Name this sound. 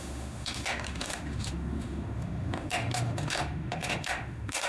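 plastic parts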